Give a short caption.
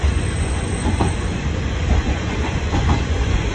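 Former JNR KiHa 30 diesel railcar under way, heard from inside the car: a steady low rumble of its diesel engine and wheels on the rails, with a few faint, irregular clicks of wheels over rail joints.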